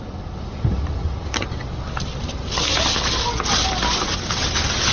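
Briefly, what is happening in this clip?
Rustling and crinkling right at the microphone as a hand and a fleece sleeve move past the phone.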